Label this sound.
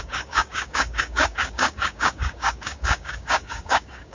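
hand saw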